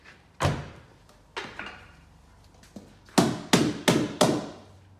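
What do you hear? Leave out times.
Hammer blows on the Peugeot 208's sheet-steel sill while it is held under chain tension on the jig frame: about ten sharp, ringing strikes, irregularly spaced.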